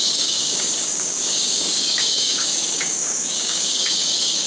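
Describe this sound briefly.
Rainforest insects calling: a steady high-pitched chorus.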